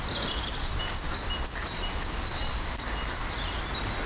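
Small birds chirping in short, high, scattered notes, over a steady low outdoor rumble. A single sharp click about three seconds in.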